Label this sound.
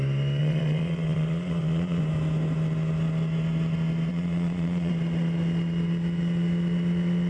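motorcycle engine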